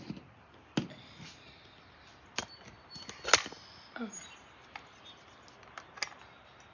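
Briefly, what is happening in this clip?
Scattered sharp clicks and knocks, a dozen or so at irregular spacing.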